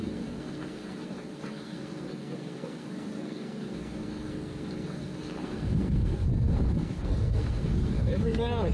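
A steady low hum, then from about six seconds in, loud gusts of wind buffeting the microphone, with a short pitched call near the end.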